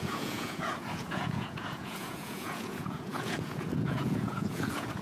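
Staffordshire bull terrier panting in quick, uneven breaths, out of breath from running after a fetch toy.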